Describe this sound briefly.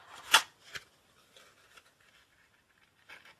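A deck of playing cards being slid into its cardboard tuck box and the flap tucked shut: papery rustling and scraping of card stock, broken by sharp snaps and clicks.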